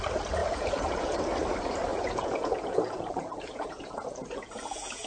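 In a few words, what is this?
water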